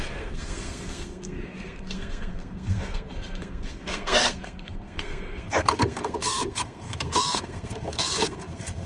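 Cordless drill-driver running in short bursts to back screws out of a microwave oven's metal cabinet, with light metal clatter. The bursts start about halfway through and come every half second to a second.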